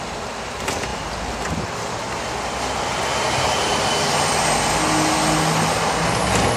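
Hong Kong double-decker tram running on street track, heard from on board: a steady rumble of wheels on the rails with a couple of light knocks early, growing louder about halfway through as a low hum comes in.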